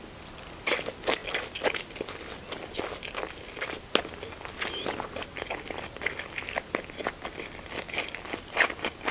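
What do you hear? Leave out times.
Close-miked chewing of a pork-belly-wrapped rice ball (nikumaki onigiri): a dense run of short mouth clicks and smacks as the mouthful is worked.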